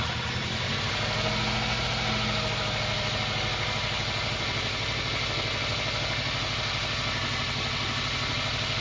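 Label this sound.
car engine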